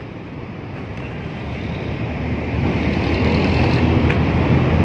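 Street traffic: a motor vehicle's engine hum and road noise growing steadily louder over the first few seconds, then holding steady.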